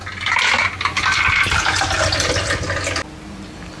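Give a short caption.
Cocktail poured from a metal shaker through its strainer into a martini glass.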